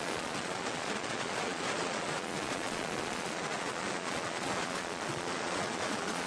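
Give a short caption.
A forest river in spate after heavy rain, its fast, foaming water rushing with a steady, even roar.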